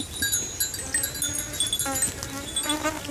Unnamed Road, Les Monts d'Aunay, France - Goats and bell on the Montpinçon
Peaceful weather on the highest point of Calvados
ORTF
Tascam DR100MK3
Lom Usi Pro.